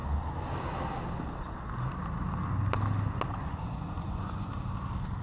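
A truck passing on the road, a low rumble that fades. Two sharp clicks half a second apart come a little past the middle.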